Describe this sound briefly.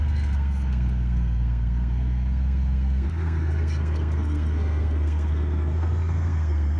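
Crawler bulldozer's diesel engine running steadily and loudly.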